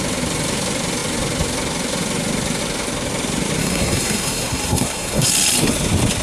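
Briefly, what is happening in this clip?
A truck engine idling steadily.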